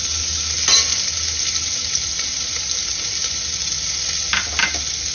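Chopped onions sizzling in hot oil in an aluminium pressure cooker, a steady high hiss. A sharp knock comes about half a second in, and a few light clicks of a steel ladle stirring come near the end.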